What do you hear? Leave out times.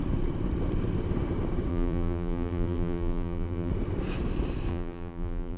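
Suzuki V-Strom motorcycle riding at low speed with a steady engine and wind rumble.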